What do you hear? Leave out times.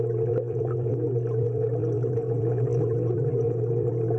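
Steady underwater hum in a swimming pool, with faint wavering, warbling tones and water movement over it.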